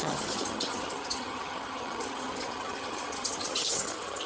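Shower running, water spraying and splashing steadily, with a brief knock just after the start and a louder splash near the end.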